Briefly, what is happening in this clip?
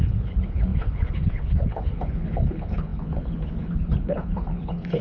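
Wind rumbling on the microphone and small water slaps and knocks against the hull of a small boat, coming irregularly throughout, over a steady low hum.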